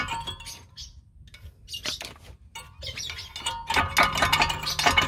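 Metal clicking, clinking and scraping as a screwdriver pries a brake pad out of a Volkswagen Golf Plus front brake caliper. The clinks come thicker and louder in the second half.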